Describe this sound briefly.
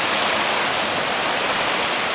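Swollen, flooding creek water rushing and churning against a concrete bridge pier: a steady rushing noise.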